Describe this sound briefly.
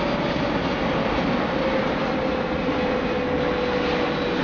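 Boeing 777-300ER's twin General Electric GE90-115B turbofans running at approach power on final approach, gear down: a steady loud jet roar with a whine that falls slowly in pitch as the airliner passes.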